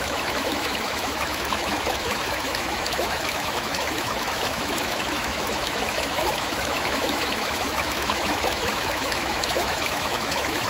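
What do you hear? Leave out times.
Creek water running steadily, an even rushing sound with no change in rhythm.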